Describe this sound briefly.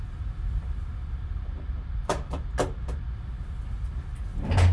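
Hard plastic trading-card holders clacking as they are handled and set down on a stack of cased cards: a handful of sharp clicks.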